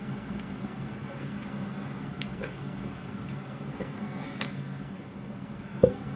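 Hand squishing and kneading slime in a plastic tub, with a few sharp sticky clicks and pops as it is squeezed and pulled. A single louder knock near the end, over a steady low hum.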